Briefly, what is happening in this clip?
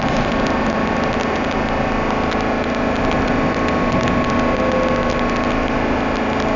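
R62 subway train standing at the platform with its doors closed, its equipment giving a steady hum with a few constant tones.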